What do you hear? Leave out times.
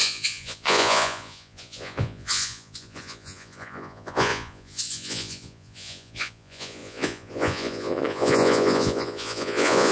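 A zipper on a hard-shell pencil case being pulled open in several short runs, with scraping and rubbing of the plastic case as it is handled.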